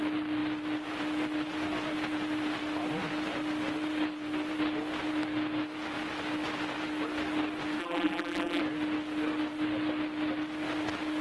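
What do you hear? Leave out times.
Shortwave AM reception on a Tecsun PL-310ET portable receiver tuned to 5970 kHz: a steady hiss of static with a constant low whistle running through it, typical of a heterodyne from an interfering carrier. No programme can be made out.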